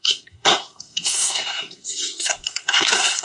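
Crinkling and rustling of a foil trading card pack as gloved hands handle it and start tearing it open, in short irregular crackles that grow louder about two and a half seconds in.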